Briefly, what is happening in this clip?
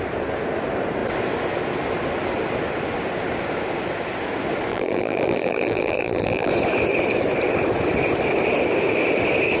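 Surf washing on a beach, heard as a steady hiss of waves and water in a few cut-together shots.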